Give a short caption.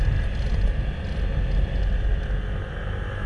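Steady low rumble of a moving vehicle.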